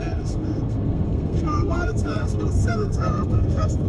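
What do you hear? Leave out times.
Steady low rumble of tyre and engine noise inside a car cruising at highway speed. A voice talks on and off over it.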